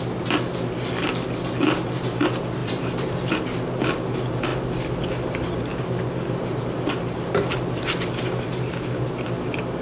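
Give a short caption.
Close-up biting and chewing of a fried pastry turnover, with sharp crunches at irregular intervals.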